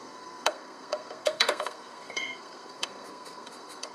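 Scattered metal clicks and clinks of a wrench on the adjustment nut of the mower's electric PTO clutch while its air gap is being set, with a small cluster about one and a half seconds in and one short ringing clink about two and a half seconds in.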